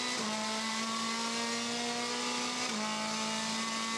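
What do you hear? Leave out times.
A World Touring Car Championship racing car's engine heard onboard at full throttle.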